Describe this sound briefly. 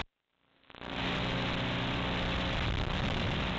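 Loud steady hiss and buzz from an analog FPV video receiver's audio channel, recorded by goggles.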